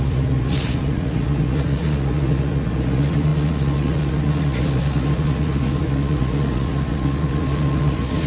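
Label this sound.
motor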